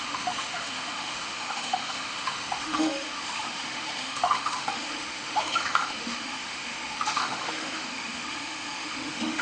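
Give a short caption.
Steady hiss of water running from the toilet tank's fill valve, with scattered light clicks and knocks as the new plastic flapper and its chain are handled and fitted over the flush valve.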